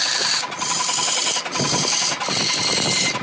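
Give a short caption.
A tool scraping across wood in repeated strokes, with short breaks between strokes, over a steady faint hum.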